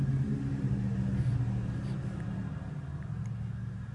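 A low, steady hum with a rumble under it, loudest for a moment at the very start.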